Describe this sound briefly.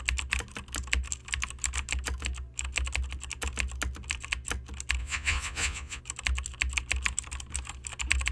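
Computer keyboard typing.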